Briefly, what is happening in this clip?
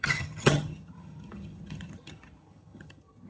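Metal hand tools clicking and knocking against an old electric water pump motor being taken apart: long-nosed pliers at the wiring.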